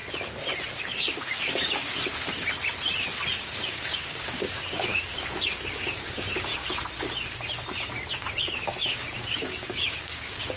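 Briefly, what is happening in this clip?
A crowd of ducklings peeping without pause, many short high peeps overlapping, with a few sharp taps now and then.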